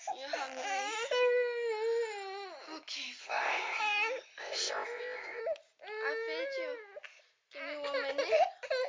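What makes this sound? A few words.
baby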